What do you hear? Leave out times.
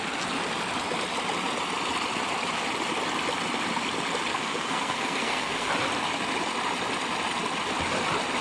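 Shallow creek water flowing and trickling steadily.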